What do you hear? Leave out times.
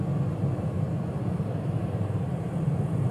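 Steady low rumble of background room noise with no distinct events.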